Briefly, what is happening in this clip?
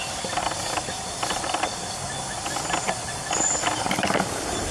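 Rustling and scattered light clicks of hands and bodies moving in grass and undergrowth while a bird is worked free of a net.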